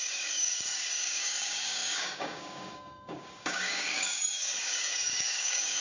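Circular saw riding a sliding saw table and cutting through vinyl siding, with a high whine. It runs in two passes of about three seconds each, with a short drop between them, cutting the notch for a window.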